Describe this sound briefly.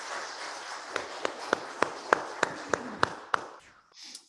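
Congregation applauding.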